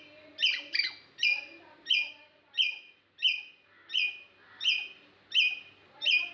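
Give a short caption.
Indian giant squirrel calling.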